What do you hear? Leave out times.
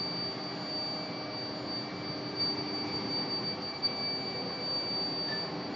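Induction melting furnace running under power with a crucible of molten metal: a steady high-pitched whine with a lower hum and a rush of noise beneath it.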